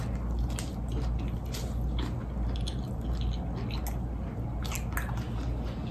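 A person biting into and chewing a mouthful of fried chicken sandwich, with small wet mouth clicks scattered throughout.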